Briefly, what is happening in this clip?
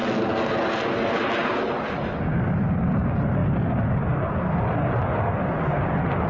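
Saab JAS 39 Gripen fighter's jet engine running loud overhead, a continuous rushing roar whose tone sweeps and phases as the aircraft moves.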